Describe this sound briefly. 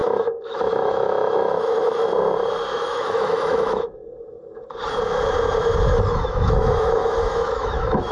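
Cordless drill boring a 5/16-inch hole through a hard wooden pitman arm.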